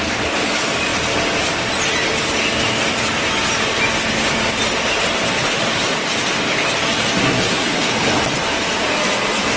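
Cardboard baler's inclined steel chain conveyor running, a steady mechanical clatter with a faint hum underneath as it carries loose cardboard up into the baler.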